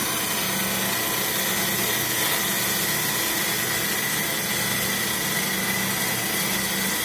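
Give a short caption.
Cosen C4 band saw blade cutting through a 72.2 mm round bar of SAE 304 stainless steel with coolant flowing: a steady machine hum under a cutting hiss.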